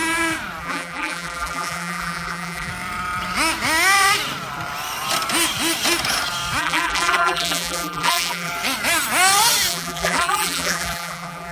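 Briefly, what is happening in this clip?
Several radio-controlled off-road cars racing on a dirt track, their motors whining, with the pitch rising and falling over and over as the cars speed up and slow down.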